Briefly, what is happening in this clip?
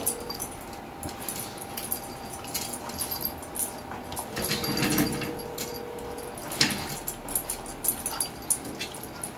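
Doberman playing rough with a Bengal cat: its metal chain collar clinks and jingles in irregular taps as it mouths and wrestles the cat.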